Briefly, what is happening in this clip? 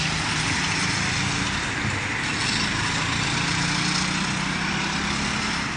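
Street traffic noise.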